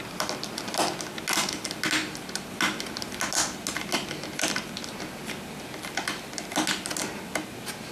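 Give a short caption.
Hand screwdriver working screws into the metal side of a hard drive mounted in a NAS drive bracket.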